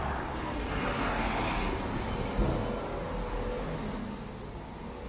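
A car driving past on a city street, its tyre and engine noise fading away over a few seconds, with a short thump about halfway through.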